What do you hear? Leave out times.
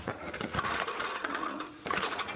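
Portable generator on a wheeled dolly being rolled over gravel and into a concrete-floored room: casters crunching and rattling, the metal frame clattering, in several pushes with short pauses between them.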